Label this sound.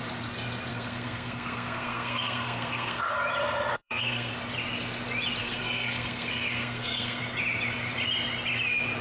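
turkey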